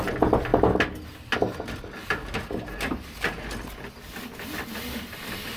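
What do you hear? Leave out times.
Ratchet straps being released from a curtainsider trailer's side rail: steel strap hooks knocking and clinking against the rail, and strap webbing rubbing as it is pulled free.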